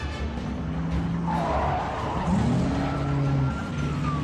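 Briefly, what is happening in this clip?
Police car sirens sounding, sweeping slowly up and down and switching at times to a fast yelp, over car engines revving and road noise.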